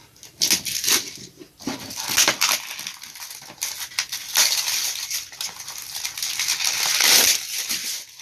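Clear plastic shrink-wrap being torn and peeled off a Blu-ray case, crinkling and crackling in irregular bursts, loudest near the end as the cellophane is crumpled.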